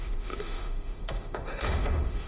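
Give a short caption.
Steel winding bars clinking and scraping in the winding cone of a garage door torsion spring as the tensioned spring is unwound by hand.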